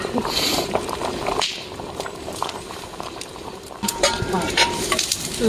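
Herbal brew boiling in a metal camp pot over a campfire, with one sharp click about one and a half seconds in and a few lighter clicks later.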